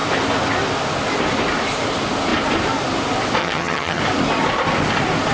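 Steady, loud rumble and rush of a 2006 CSR Qingdao Sifang SFM04 subway train running through a tunnel, heard from inside the carriage, with a few faint clicks about three and a half seconds in.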